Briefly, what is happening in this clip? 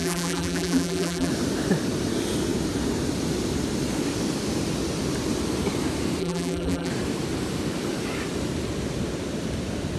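Steady rush of a shallow river running over rocks.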